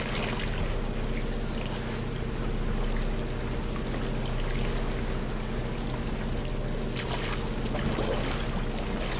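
Steady low hum of machinery aboard a boat, several tones held level, under an even hiss of wind and water.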